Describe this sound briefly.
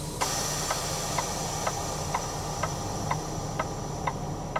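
Inside a Peterbilt semi-truck cab on the move.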